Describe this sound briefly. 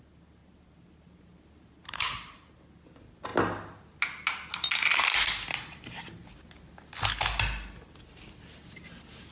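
Heckler & Koch P7 M13 pistol being worked by hand.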